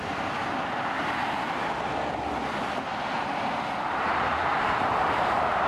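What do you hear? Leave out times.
Motorway traffic passing steadily: tyre and engine noise of lorries and cars.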